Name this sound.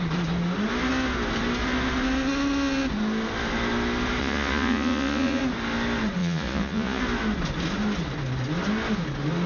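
rally car engine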